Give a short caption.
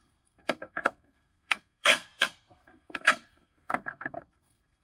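Short, irregular knocks and clacks of work on wooden boards.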